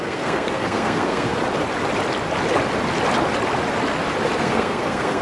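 Small surf waves breaking and washing in a steady rush of water, a little louder from about half a second in.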